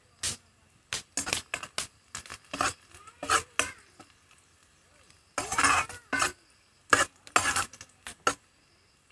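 Steel spoon scraping and clinking against a black pan while stirring sliced onions over a wood fire, in irregular clusters of strokes with short pauses between.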